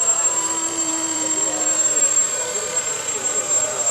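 Radio-controlled scale Short SA6 Sealand flying boat taxiing on the water, its two propeller motors running with a steady hum whose pitch sags slightly.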